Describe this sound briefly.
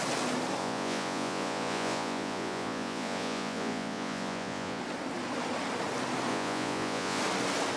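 Boat underway at sea: a steady rush of water and wind, with a faint low hum running beneath it.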